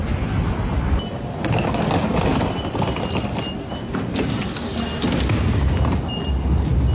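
Outdoor street noise with wind rumbling on the microphone, a few sharp knocks and clatters, and short high beeps repeating on and off in the background.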